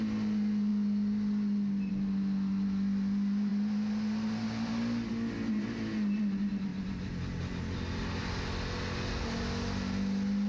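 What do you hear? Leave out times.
Volvo S40 TWR supertouring race car's five-cylinder engine at speed, heard from inside the stripped cockpit.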